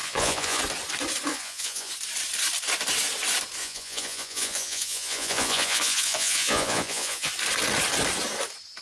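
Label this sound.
rustling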